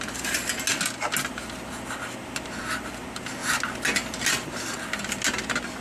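Metal electrode plates of a dismantled HHO cell being handled: scattered light metallic clicks and taps, with a louder clink about four and a half seconds in, and some rubbing of fingers on the plate surfaces.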